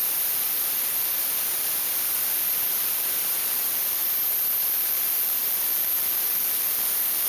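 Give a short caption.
Dry-ice blasting gun blasting an engine bay: a loud, steady hiss of compressed air and dry ice.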